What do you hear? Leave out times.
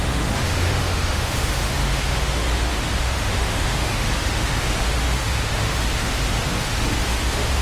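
A loud, even rushing hiss with a low rumble underneath that stays steady throughout, covering the court sounds; no single ball bounce or shoe squeak stands out.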